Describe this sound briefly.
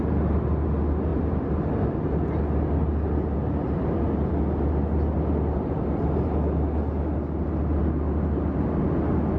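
Steady cabin noise of an Airbus A320-200 airliner in flight: an even, low drone of jet engines and airflow with a deep hum underneath.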